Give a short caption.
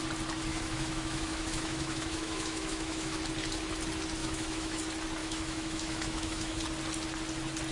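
Steady rain falling, many small drops ticking over an even hiss, with a steady low hum underneath and a lower tone that fades in and out.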